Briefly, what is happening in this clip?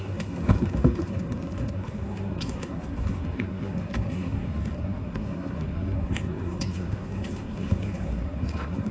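Hand rubbing spice powder and lemon juice into raw fish pieces on a plate: soft wet squishing with scattered small clicks and taps, over a steady low hum.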